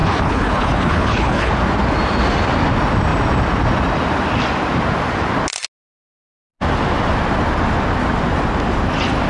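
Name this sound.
traffic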